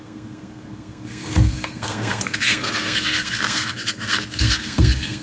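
Rustling and rubbing of coin packaging being handled, starting about a second in, with three soft knocks as the plastic coin capsule and its presentation box are moved about.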